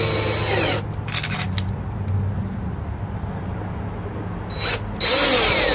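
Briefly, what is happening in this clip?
Cordless drill driving wood screws through a concealed cabinet hinge into a wooden door.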